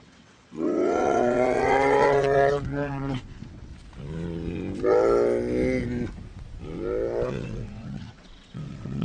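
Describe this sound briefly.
Bear calls.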